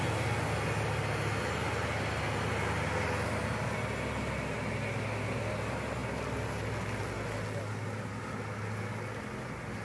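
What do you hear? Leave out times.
Heavy diesel engines running steadily: a wheeled tractor chained to a mud-stuck box truck.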